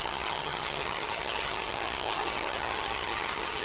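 Big Thunder Mountain Railroad mine-train roller coaster rattling along its track, a steady loud rumble and clatter of wheels on rails.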